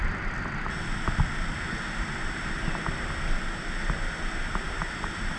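Wind buffeting the microphone in a steady rumble, with a few faint light clicks as fingers handle a small fishing lure on the line.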